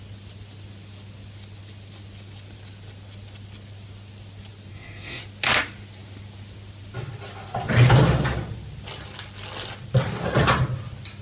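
Small handling sounds of a rotary tattoo machine's motor being worked on: a sharp click about five and a half seconds in, then two spells of rubbing and rustling as a tissue wipes the small motor.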